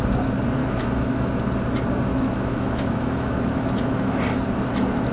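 Steady low rush of an oxy-acetylene micro welding torch flame heating a steel pipe joint, with faint ticks about once a second.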